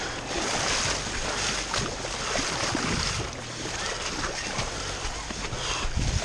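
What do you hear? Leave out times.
Running feet splashing through shallow water, close to the microphone: a continuous wash of spray broken by repeated footfall splashes.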